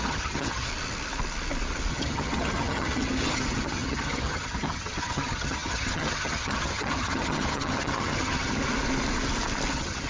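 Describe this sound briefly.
Mountain bike descending fast over a rocky, leaf-covered dirt trail: tyres rolling over gravel and stones with constant rattling and clattering from the bike over the bumps, and heavy low rumble, swelling and easing as the speed changes.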